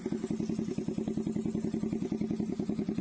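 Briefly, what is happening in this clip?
Honda Astrea Grand's single-cylinder four-stroke engine running through a twin-tip Pavta aftermarket exhaust.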